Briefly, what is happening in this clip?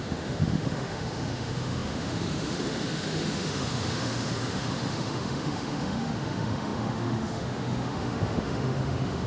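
Steady city street traffic, with cars and motorcycles running past.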